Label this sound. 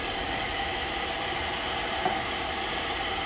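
machine hum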